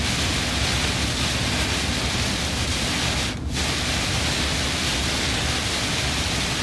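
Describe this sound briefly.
Steady driving noise heard inside a truck cab at expressway speed: engine drone mixed with tyre and road noise.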